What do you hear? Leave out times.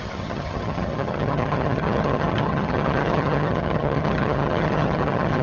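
Steady rain falling.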